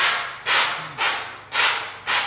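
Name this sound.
spray can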